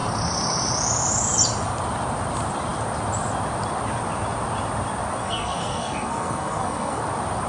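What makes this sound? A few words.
bird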